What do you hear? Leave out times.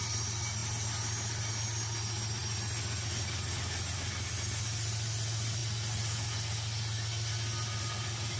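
Freight train passing.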